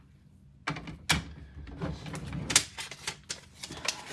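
Hard plastic PSA graded-card slabs clicking and clattering as they are handled and set down on a table. An irregular run of sharp clicks and knocks starts about a second in.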